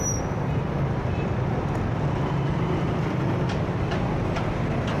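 Honda motorcycle running steadily on the move, heard from the rider's seat, with road and wind noise and surrounding city traffic. A few faint clicks come near the end.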